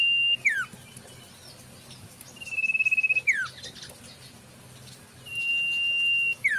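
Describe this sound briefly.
Common iora (cipoh) singing its 'sirtu' call over and over.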